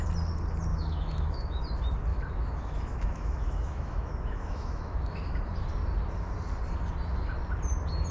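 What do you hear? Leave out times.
Small birds chirping and calling, many short high calls scattered throughout, over a steady low rumble.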